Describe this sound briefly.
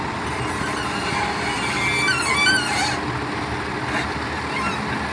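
Volvo wheeled excavator's diesel engine running under load as the hydraulic arm digs and dumps sand, with a few sharp knocks and thuds from the bucket and falling sand, and several short high-pitched squeals.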